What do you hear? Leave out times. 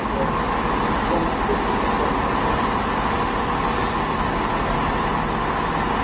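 Class 66 diesel locomotive's two-stroke V12 engine running steadily as it hauls a train of loaded spoil wagons at low speed.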